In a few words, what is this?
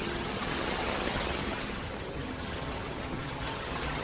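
ocean waves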